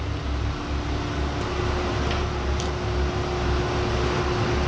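Steady low machine hum and rumble with one constant tone, and a couple of faint clicks midway.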